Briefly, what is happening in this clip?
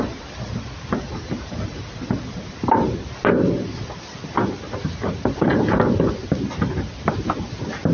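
Soft rustling and scraping with scattered light knocks and clicks.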